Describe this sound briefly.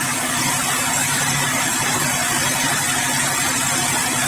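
Sawmill machinery running steadily: a constant engine-like drone with a hiss on top.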